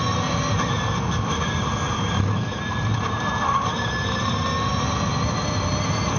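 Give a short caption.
Onboard sound of a first-season Formula E car (Spark-Renault SRT_01E) at racing speed: the electric drivetrain's high, layered whine climbs steadily in pitch and drops back sharply several times, over a rumble of tyres and road.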